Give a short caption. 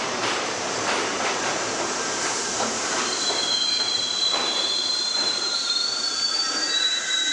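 R62A subway train entering the station and braking to a stop: a slowly falling whine over repeated clicks of wheels over rail joints.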